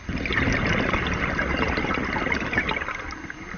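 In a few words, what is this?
scuba regulator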